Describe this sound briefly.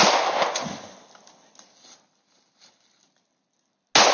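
.45 ACP Glock Gen4 pistol firing.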